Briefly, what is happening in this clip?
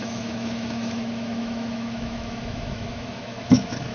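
Induction cooktop humming under a stainless steel frying pan.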